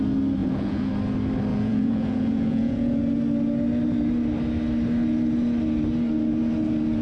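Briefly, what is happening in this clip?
Snowmobile engine running at high revs under full throttle, heard from the machine itself.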